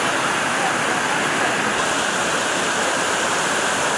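River water rushing over rocky rapids: a steady, unbroken white-water noise.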